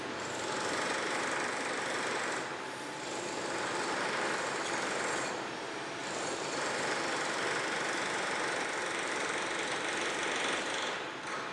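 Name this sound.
power tool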